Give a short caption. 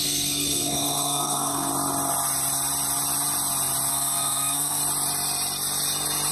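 Hand-held disc cutter (cut-off saw) running steadily as its blade cuts a thin sliver off the edge of a precast concrete wall panel.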